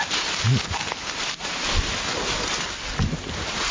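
Tall grass and leafy stems rustling and brushing against the camera as someone pushes through dense undergrowth, a steady scratchy rustle throughout.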